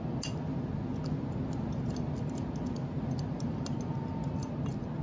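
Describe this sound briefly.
Light metal ticks and clicks as a Holley jet tool turns brass main jets into the secondary metering block of a Holley 4150 carburetor.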